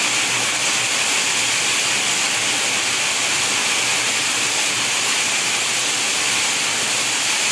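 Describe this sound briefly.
Rain falling steadily, a dense, even hiss with no breaks, separate drops or thunder.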